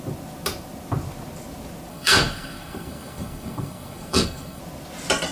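About five sharp snaps and clicks, the loudest a little past two seconds in, as the fastenings holding a tree to a car's roof rack are cut loose.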